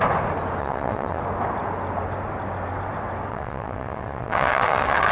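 A hydraulic excavator runs steadily at a distance while its bucket tears down a house roof. There is a crash just after the start, then a burst of several loud crunching, crashing impacts from about four and a half seconds in as roofing and timber break and fall.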